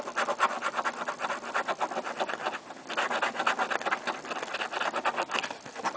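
A coin scratching the coating off a paper scratch-off lottery ticket in rapid back-and-forth strokes, with a brief pause about two and a half seconds in.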